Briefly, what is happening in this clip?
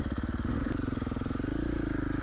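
KTM 450 XC-F's single-cylinder four-stroke engine running under way, its note stepping up a couple of times and wavering in pitch.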